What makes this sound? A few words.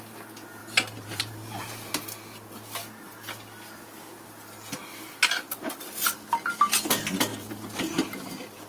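metal clinking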